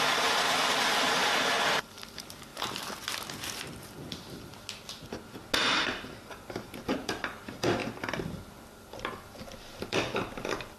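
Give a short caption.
A steady hum.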